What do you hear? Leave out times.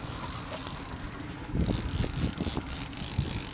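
Fishing reel being cranked, its gears and clicker ratcheting as a hooked fish is reeled in toward the boat, against a steady rush of wind and sea noise.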